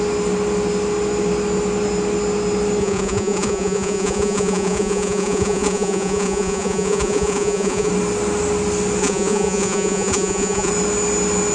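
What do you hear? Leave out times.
Gerber Sabre 408 CNC router planing its spoilboard: the spindle and surfacing cutter running steadily under load, with a dust collector drawing air through the hose at the cutter. A loud, even rushing noise with a steady high-pitched whine throughout.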